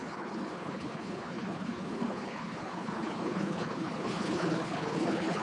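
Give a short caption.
Steady outdoor background noise with indistinct voices mixed in, growing gradually louder.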